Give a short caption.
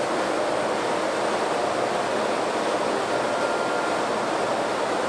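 Running machinery in a large container ship's engine room: a loud, even, unbroken din, with a faint steady high whine above it.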